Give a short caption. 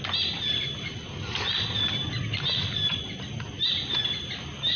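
Outdoor ambience of steady low background noise.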